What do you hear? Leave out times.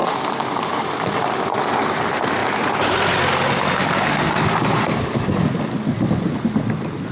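Car tyres crunching over a gravel track, with small stones popping, growing steadily louder as the car approaches.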